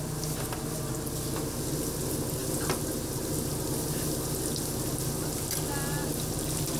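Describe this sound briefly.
Croquettes deep-frying in hot oil: a steady sizzle over a low hum, with a few sharp clicks of utensils.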